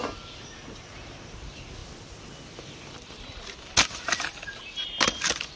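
Bowls knocking and clinking: one sharp clatter about three and a half seconds in and a quick run of clinks with a short ring near the end.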